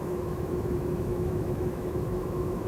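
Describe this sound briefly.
Boeing 747 freighter's jet engines running at low power, a steady whine over a low rumble, as the aircraft rolls onto the runway before its takeoff roll.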